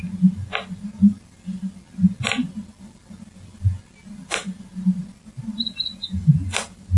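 Four sharp clicks, about two seconds apart, in a quiet outdoor field recording, over a low, broken rumble.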